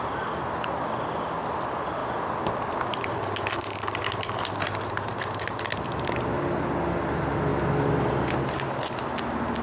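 Foil and plastic food packaging from a self-heating rice meal crinkling and crackling as it is handled and torn open, with a quick run of sharp crackles in the middle. A steady low background rumble swells for a few seconds near the end.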